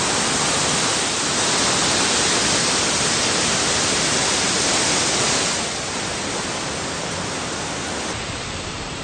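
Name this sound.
waterfall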